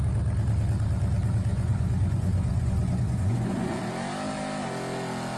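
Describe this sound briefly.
Hot-rod car engines at a drag strip: a long stretch of loud, steady engine running.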